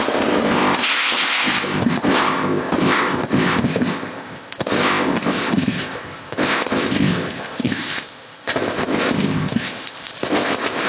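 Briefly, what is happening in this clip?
Consumer New Year's fireworks going off in a continuous rapid barrage.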